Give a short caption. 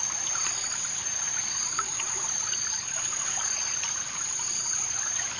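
Tropical creek ambience.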